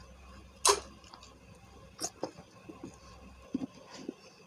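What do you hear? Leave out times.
Close-up eating sounds of ayam geprek (smashed fried chicken) with rice, eaten by hand: chewing with irregular small clicks and crackles.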